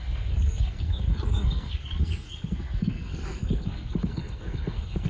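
A horse's hooves thudding irregularly on the sand footing of a riding arena as it canters, over a steady low rumble of wind on the microphone.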